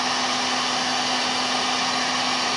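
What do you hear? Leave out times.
Electric heat gun running steadily, blowing hot air to shrink heat-shrink tubing over crimped wire connections.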